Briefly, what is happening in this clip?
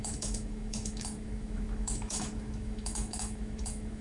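Computer keyboard keystrokes, short sharp clicks coming in small irregular clusters of a few at a time, over a faint steady hum.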